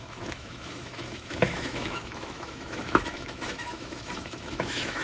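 Vegetables sizzling faintly in a pan as they are stirred with a spatula, with a few light knocks of the spatula against the pan.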